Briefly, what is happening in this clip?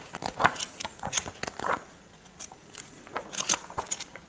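Pages of a glossy comic book being flipped and turned by hand.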